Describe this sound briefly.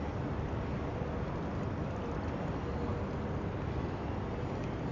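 Steady low rumble of distant industrial machinery, with a faint continuous hum running through it.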